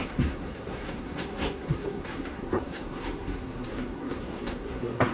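Scattered light clicks and knocks, a few seconds apart with two close together near the end, over a faint steady hum.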